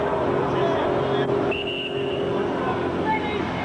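Indistinct talking of spectators at a football game, over a steady low hum. About two seconds in comes a short, steady high whistle.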